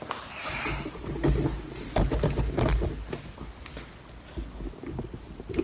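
Handling noise of a phone camera being picked up and carried by hand: a low rumble on the microphone with scattered knocks and taps, the sharpest a little after two seconds, near three seconds and near the end.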